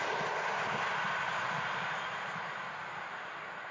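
Finnish Intercity passenger train rolling away down the track, the noise of its wheels on the rails fading steadily from about one and a half seconds in as it recedes.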